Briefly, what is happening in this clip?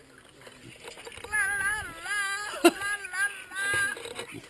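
High-pitched voices singing with a fast, wavering vibrato.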